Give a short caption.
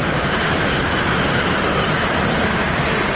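Shinkansen bullet trains running through the station at speed: a steady rush of air and steel wheels on rail, mixed with the spray of trackside snow-melting sprinklers.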